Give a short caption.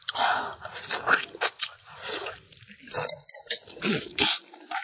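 People chewing and gnawing on braised lamb ribs by hand: many short, irregular crunches and clicks of biting and chewing meat off the bone.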